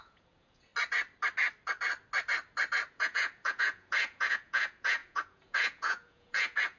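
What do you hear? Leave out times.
Coucal calling: a few single notes.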